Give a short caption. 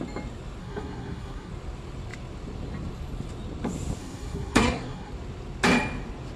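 Hammer striking a steel Kenter shackle to knock it apart, each blow a sharp metallic clank with a short ring.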